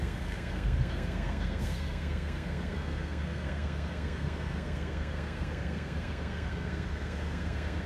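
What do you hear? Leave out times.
Steady low rumble of a moving bus heard from inside the cabin.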